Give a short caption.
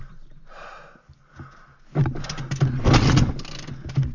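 Short, irregular puffs of heavy breathing.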